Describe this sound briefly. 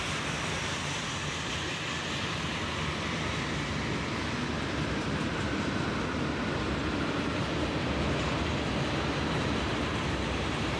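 Freight train of tank cars rolling past close by, its steel wheels running on the rails in a steady rush of noise.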